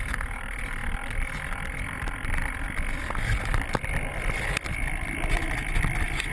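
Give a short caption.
Bicycle ridden on a dirt and gravel road, heard from a camera mounted on the bike: a steady rumble of tyres and wind on the microphone, with frequent small knocks and rattles over the rough surface.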